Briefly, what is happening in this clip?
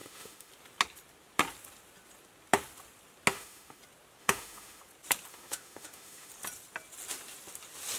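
Sickle chopping at bamboo and brush.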